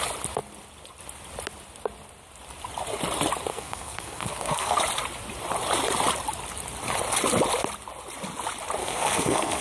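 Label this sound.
boots in puddle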